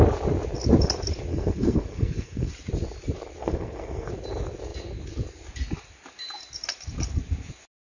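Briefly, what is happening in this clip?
A girth strap's metal buckle being jiggled and rattled beside a horse, giving irregular knocks with a few light clinks, the noise the horse is being taught to link with food.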